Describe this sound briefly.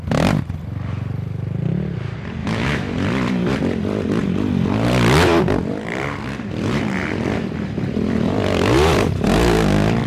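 Racing quad (ATV) engines revving up and down hard as quads pass one after another through sand.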